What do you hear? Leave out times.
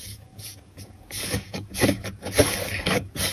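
Hands squeezing, stretching and pulling apart slime: close, sticky crackling and tearing sounds in dense runs, with short lulls between handfuls.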